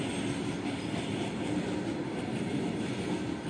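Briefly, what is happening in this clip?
Long freight train of covered and open wagons rolling past, its wheels rumbling and clattering steadily on the track.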